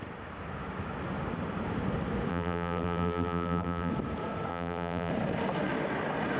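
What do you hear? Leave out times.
Passenger train passing at close range.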